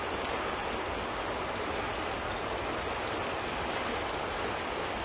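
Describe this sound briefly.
Steady rushing of moving water swirling in eddies and boils at the surface.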